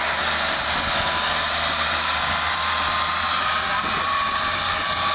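Farm tractor engine running steadily while the tractor moves across a field.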